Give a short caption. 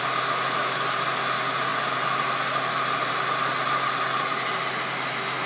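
Electric heat gun blowing steadily on a rehydrated hide-glue joint, warming it so the glue liquefies and the joint can be broken loose.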